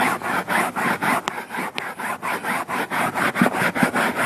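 Handheld scrubber rubbed rapidly back and forth on cloth truck-seat upholstery, about four or five scratchy strokes a second, working in a sprayed-on cleaner. Two sharp clicks about a second and a half and two seconds in.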